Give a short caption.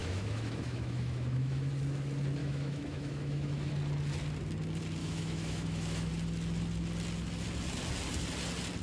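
Heavy rain falling on a car's roof and windshield, heard from inside the moving car.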